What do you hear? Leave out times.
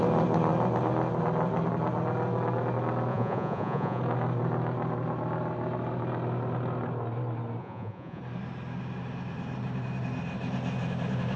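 A Volvo S60 Polestar TC1 touring car's turbocharged 1.6-litre four-cylinder engine at high revs as the car approaches at speed.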